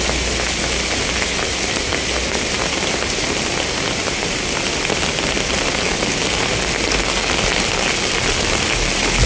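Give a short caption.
Steady rain falling on a surface, a dense patter of drops.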